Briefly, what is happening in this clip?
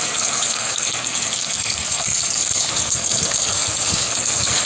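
Hot oil sizzling and crackling in a non-stick frying pan as yellow marinated pieces are laid in to deep-fry one after another.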